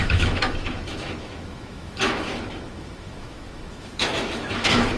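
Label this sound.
chicken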